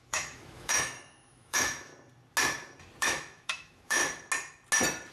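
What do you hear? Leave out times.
Hammer blows on a steel socket used as a drift against a Ford Festiva front hub clamped in a vise, driving the hub out through its wheel bearing.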